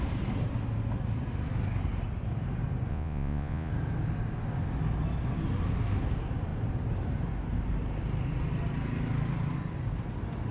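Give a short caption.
Steady road traffic with a low engine rumble, swelling a few times as vehicles pass.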